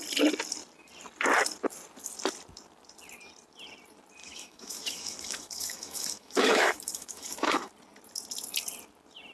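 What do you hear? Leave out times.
Water sprinkling from a plastic watering can's rose head onto potted plants and soil, in several separate pours with a few sharp, louder strokes among them.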